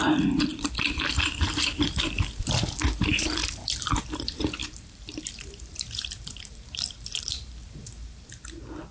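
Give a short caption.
Close-miked mukbang eating of spicy malatang noodle soup: wet chewing with crunchy bites, and a few loud slurps of noodles and broth from a spoon.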